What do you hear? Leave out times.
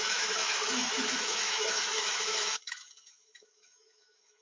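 Electric stand mixer running with its whisk in a metal bowl, whipping egg whites.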